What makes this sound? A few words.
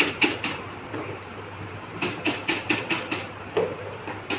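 puffed rice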